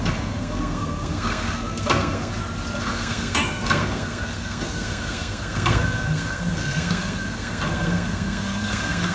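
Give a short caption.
Commercial kitchen working sounds: scattered knocks and clatter of dishes and utensils over a steady low hum.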